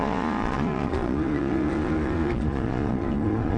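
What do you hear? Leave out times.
Race car engine heard from inside the cockpit, running hard on track. Its pitch climbs under acceleration, breaks sharply at gear changes, and falls away as the car slows for corners, several times over.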